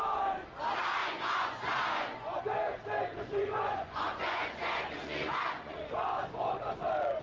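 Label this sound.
group chant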